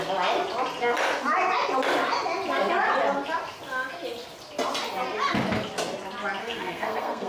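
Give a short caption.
People talking with children's voices among them.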